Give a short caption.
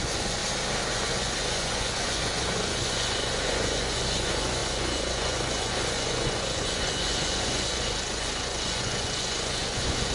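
Twin-turbine rescue helicopter starting up for an emergency launch: a steady high turbine whine.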